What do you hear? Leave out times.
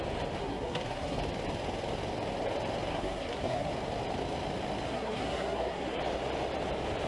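9 hp racing kart engine running hard through a lap, heard from on board as a loud, steady, dense engine noise.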